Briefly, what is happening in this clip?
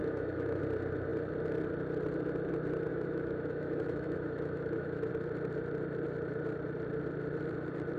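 Motorcycle engine running steadily while riding, with road noise.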